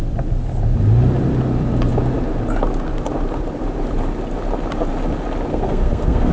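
Toyota FJ Cruiser driving on a dirt track: a low engine and tyre rumble with small crunches of gravel and wind buffeting the microphone, growing louder near the end.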